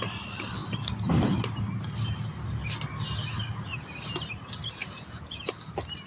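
Small carried items clinking and jangling as a person walks, with a thump about a second in and faint goose calls in the background.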